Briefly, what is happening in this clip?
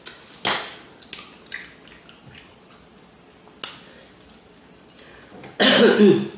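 Close-up sounds of eating king crab legs.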